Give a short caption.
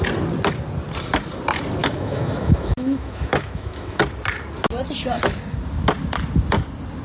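Table tennis ball rally.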